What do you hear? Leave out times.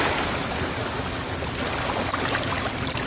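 Small lake waves washing up onto a sandy shore.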